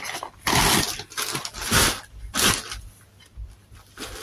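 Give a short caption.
Plastic mailer bag rustling and crinkling in several short bursts as fabric is pulled out of it by hand.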